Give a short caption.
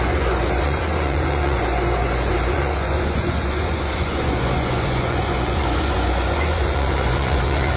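Liebherr 904 wheeled material handler's diesel engine running steadily under hydraulic load, its low note shifting a few times as the boom and grab work.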